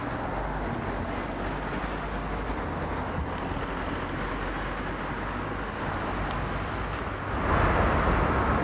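Steady road traffic noise from passing cars, abruptly louder a little before the end.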